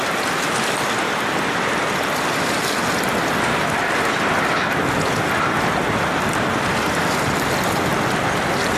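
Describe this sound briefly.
Steady wind on the microphone over the wash of lake waves.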